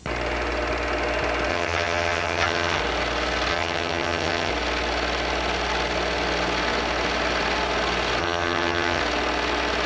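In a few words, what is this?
film projector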